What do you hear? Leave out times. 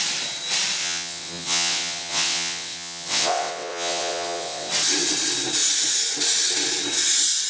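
Steam-hauled narrow-gauge train passing close.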